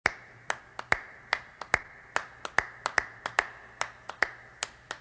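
Scattered, uneven hand claps from a few people, about two or three sharp claps a second, each ringing briefly in a hall, over a faint steady hum.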